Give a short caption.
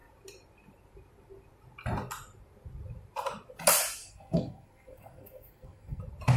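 Handling noise from fitting a fingerprint door lock onto a door panel: a string of scattered clicks and light knocks of metal and plastic parts.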